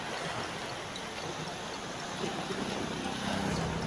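Heavy rain pouring steadily onto a flooded street, a dense, even hiss. A low rumble swells under it about three seconds in.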